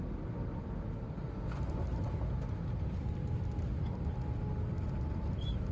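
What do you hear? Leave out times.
Cabin noise of an Airbus A320 landing.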